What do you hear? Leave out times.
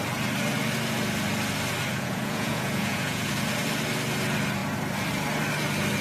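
Band saw cutting machine for tissue paper rolls running with a steady hum and hiss.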